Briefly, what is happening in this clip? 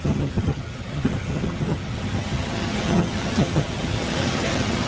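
Gusty wind buffeting the microphone: a rough, uneven rumble that swells and dips with each gust.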